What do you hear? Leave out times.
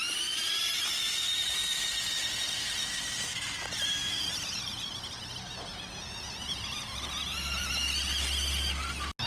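The electric drive motor and gears of a stock Radio Shack Enforcer RC truck whining as it runs in low gear.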